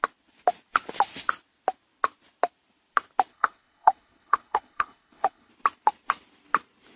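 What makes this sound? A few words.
footsteps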